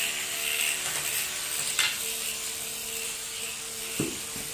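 Steady whirring hiss of a self-balancing gyroscopic two-wheeler running, its spinning flywheel rotor and motors humming, as the vehicle drives off. There is a sharp click about two seconds in and a brief low gliding sound near the end.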